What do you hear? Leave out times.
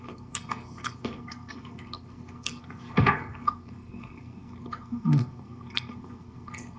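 Close-up chewing of a bite of raspberry and almond dark chocolate bar: soft wet mouth clicks and small crunches.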